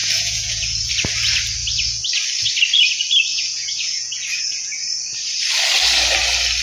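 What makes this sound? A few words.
palm fronds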